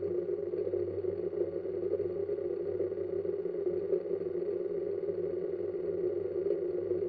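Brushless motors and propellers of a multirotor drone spinning steadily at idle while it sits on the ground: an even, unchanging hum.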